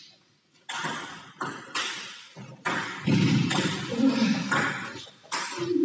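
Table tennis ball in a rally: about ten sharp ticks of ball on bat and table, spaced roughly half a second to a second apart, each with a short echo.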